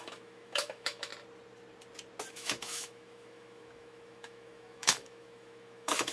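Irregular sharp clicks and taps of a soldering iron working joints on a circuit board, the loudest about four and a half seconds in, with a couple of short crackly bursts, over a faint steady hum.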